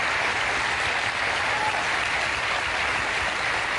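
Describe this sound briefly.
Large studio audience applauding steadily, a dense, even wash of clapping hands.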